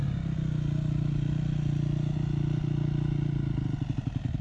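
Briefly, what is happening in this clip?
Motocross bike engine running hard off-road, revving up and falling back over and over as the throttle is worked.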